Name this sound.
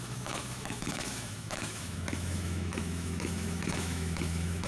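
fireworks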